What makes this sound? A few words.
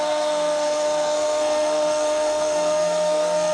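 commentator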